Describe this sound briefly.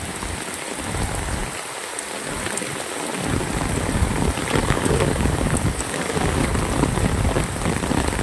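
Heavy rain falling steadily on wet red-stone paving and tree leaves.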